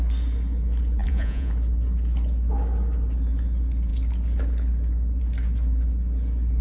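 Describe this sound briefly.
Dog whining.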